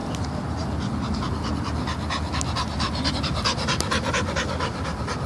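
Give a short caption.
Dog panting close by.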